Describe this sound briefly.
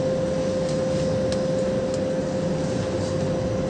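A steady hum on one unchanging mid-high tone, with a few faint light clicks and knocks over it.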